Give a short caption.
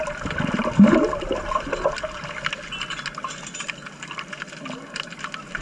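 Underwater sound picked up by a submerged handheld camera: muffled water noise full of small scattered clicks.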